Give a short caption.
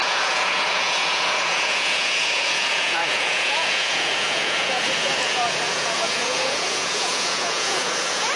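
Jet engines of a Singapore Airlines Airbus A380 running during pushback.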